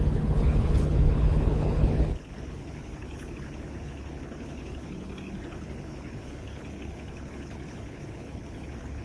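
Wind rumbling on the microphone with a few handling knocks, which cuts off abruptly about one and a half seconds in. What follows is a steady, quieter low background rumble.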